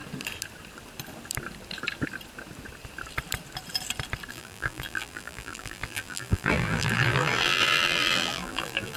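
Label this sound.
scuba bubbles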